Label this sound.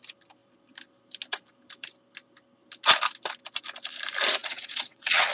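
foil wrapper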